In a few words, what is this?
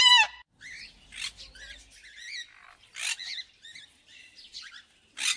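black swan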